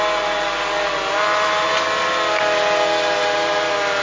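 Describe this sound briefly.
DJI Phantom FC40 quadcopter's four electric motors and propellers whirring as it lifts off.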